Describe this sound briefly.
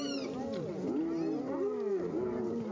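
A chorus of spotted hyenas and lions calling over a kill.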